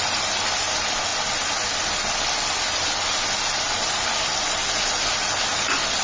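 Spinach and mixed vegetables sizzling gently in a kadai on the gas flame, a steady soft hiss with a couple of faint ticks, as the remaining liquid cooks off.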